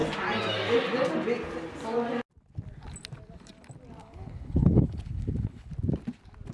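Several people talking at once in a room; after a sudden cut, wind gusting on the microphone in uneven low surges, with footsteps on a wooden boardwalk.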